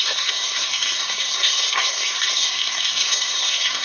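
Barramundi frying in hot oil in a steel wok: a steady sizzle full of small crackles, with a sharper pop about one and a half seconds in.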